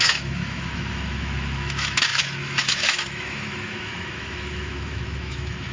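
Metal hand tools clinking and tapping against the timing-belt tensioner and pulley hardware of a diesel engine, in two clusters of sharp metallic clicks: one at the start and one from about one and a half to three seconds in.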